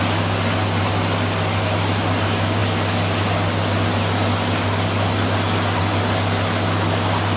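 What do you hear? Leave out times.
Steady aquarium pump and water circulation: an unchanging low hum under an even rushing hiss of moving water.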